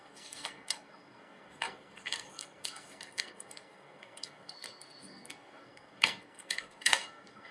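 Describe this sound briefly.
Irregular clicks, taps and clatter of a laptop motherboard and its plastic base chassis being handled and worked loose with a small screwdriver.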